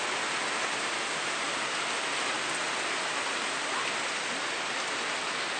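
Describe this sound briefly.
Heavy tropical downpour.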